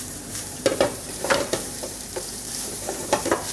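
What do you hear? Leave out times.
Fried rice sizzling in a hot nonstick frying pan over a high gas flame as it is tossed and stirred.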